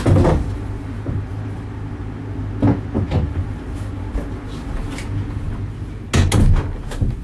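Door of a closet opening and closing, with a few knocks and bumps of handling; the loudest is a double thump about six seconds in.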